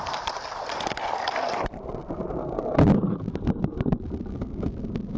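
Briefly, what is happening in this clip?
Muffled, rumbling water noise heard through a submerged camera, with a few sharp knocks.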